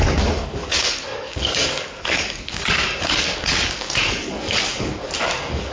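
Footsteps on loose stone rubble and grit, irregular steps about two a second.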